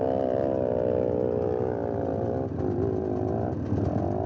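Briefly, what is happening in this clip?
Off-road dirt bike engine running close up under constant throttle changes on a rough trail, the revs rising and falling unevenly.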